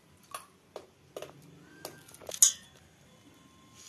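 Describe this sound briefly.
Okra pods being sliced against an upright knife blade: a series of short, crisp cuts at irregular intervals.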